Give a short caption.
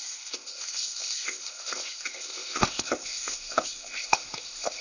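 Red silicone spatula stirring and scraping a thick onion, garlic and ginger paste that is frying in oil in a non-stick pot.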